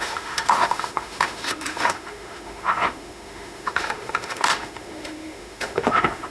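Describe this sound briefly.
AA batteries being fitted into the plastic battery compartment of a small toy-style FM radio: scattered clicks, clinks and rattles of the metal cells against the spring contacts and plastic housing.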